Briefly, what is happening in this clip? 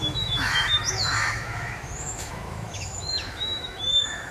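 Tickell's blue flycatcher singing: a scattered run of short, high, thin notes, some slurred downward.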